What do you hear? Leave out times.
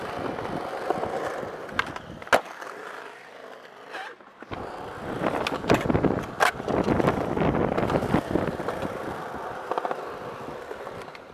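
Skateboard wheels rolling on smooth concrete, the roll rising and falling with speed, broken again and again by sharp wooden clacks of the board popping off and landing tricks.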